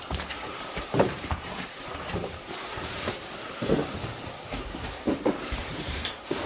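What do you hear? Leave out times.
Footsteps and movement in an empty room, with irregular soft knocks and thuds.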